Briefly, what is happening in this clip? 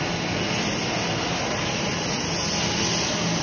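Antipilling cleaning and reversing machine for wet tubular fabric running: a loud, steady mechanical rush of motors and air, with a constant high whine above it.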